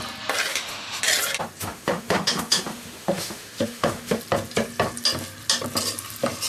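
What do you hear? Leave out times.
Food sizzling in a cooking pan while a utensil stirs it, with many knocks and scrapes of metal against the pan.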